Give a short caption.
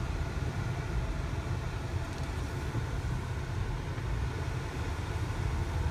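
1999 Toyota Camry on the move at low speed, heard from inside the cabin: a steady low rumble of engine and road noise.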